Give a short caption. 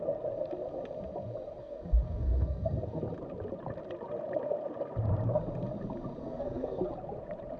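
Muffled underwater water sound: a continuous low rumbling and gurgling.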